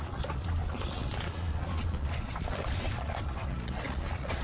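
American bully dogs at raw whole chicken on concrete: scattered sharp clicks and taps, with two louder ones past the middle.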